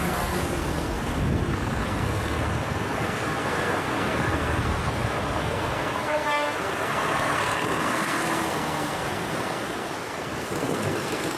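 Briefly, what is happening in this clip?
Several tractor engines running as tractors pull away one after another, with horn toots.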